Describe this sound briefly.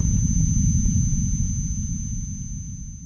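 Deep rumbling boom of an outro logo sting.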